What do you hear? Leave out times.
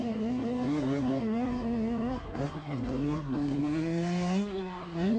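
Yamaha YZ125's two-stroke single-cylinder engine ridden hard round a motocross track, its revs climbing and dropping again and again, heard close from the rider's helmet.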